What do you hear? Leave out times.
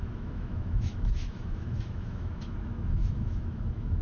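Cabin noise inside a moving GAZ A64R45 minibus: a steady low rumble of its Evotech engine and the tyres on the road, with occasional short clicks and rattles from the body.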